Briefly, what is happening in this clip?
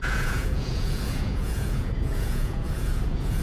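Steady gym room noise with a low rumble as a lifter works a loaded barbell in a squat rack.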